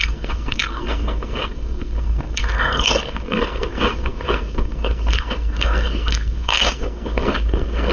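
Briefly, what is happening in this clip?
A person chewing and biting food close to the microphone.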